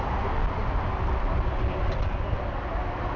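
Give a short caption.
Steady low rumble of jet aircraft noise across an airport, with faint steady whining tones over it.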